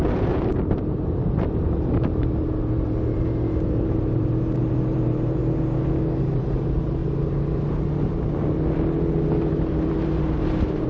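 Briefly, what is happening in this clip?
SYM Jet 180i scooter's air-cooled single-cylinder engine running under way.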